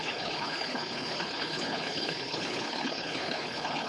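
Rice combine harvester's engine idling steadily while the machine sits bogged in deep paddy mud.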